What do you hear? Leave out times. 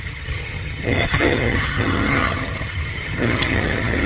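Off-road dirt bike engine heard from the bike, revs rising and falling with the throttle over a rough trail, over wind buffeting the microphone.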